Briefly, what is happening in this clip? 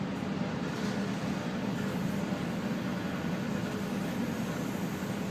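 Steady hum and rush of air from a biosafety cabinet's blower, with the aspiration vacuum switched on, and a few faint clicks of tubing and pipette handling.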